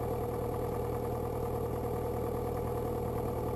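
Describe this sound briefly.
Beechcraft Sundowner's four-cylinder Lycoming engine and propeller running steadily at low taxi power, heard from inside the cockpit as the plane lines up on the runway before takeoff.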